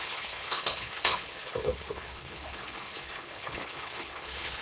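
Breaded chicken deep-frying in hot oil in a pan, a steady sizzle, with two sharp clinks about a second in. Near the end the sizzle turns duller as the pan is covered with a metal lid.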